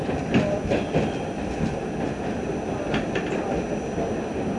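R68 subway car running along the track: a steady rumble of wheels on rail, broken by sharp clicks of the wheels over the track, several about a second in and a pair just past three seconds.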